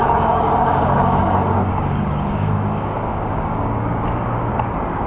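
Steady riding noise from an e-bike in motion, with road traffic running alongside. It eases slightly a little before halfway through.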